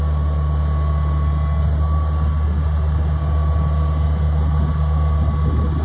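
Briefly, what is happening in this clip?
Bobcat 645 skid steer loader's engine running steadily as the machine is driven and turned, with a thin steady whine over the engine note.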